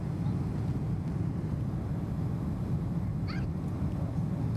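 Steady low rumble of a Boeing 747-400's four turbofan engines and rushing air, heard inside the passenger cabin during the climb just after takeoff. A brief faint high-pitched sound comes about three and a half seconds in.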